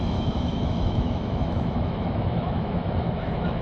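Wind buffeting the phone's microphone: a loud, steady, rough rumble throughout.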